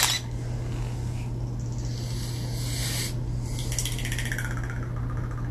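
Olive oil pouring in a thin stream from a pour container into a measuring cup: a faint, soft trickle, with a short click just after the start.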